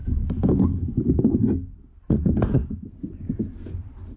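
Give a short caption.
A wooden book plough (ploughing press) pushed back and forth along a clamped book block, its blade shaving strips off the edge of coarse handmade paper.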